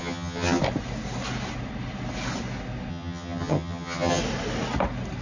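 Cardboard mailer box being handled and opened: a sharp knock of the box about a second in, then a few lighter clicks and scrapes of cardboard as the lid flap is pulled up.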